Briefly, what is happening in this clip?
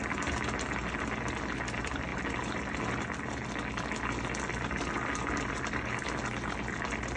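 Thin fish curry boiling in a stainless steel pan: a steady bubbling and crackle from the simmering broth.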